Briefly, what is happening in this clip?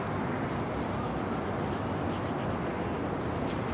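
Steady low outdoor background rumble.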